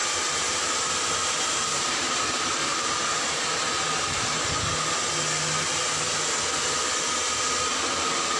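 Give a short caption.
Handheld hair dryer running steadily while blow-drying hair: a constant rush of air with a steady whine.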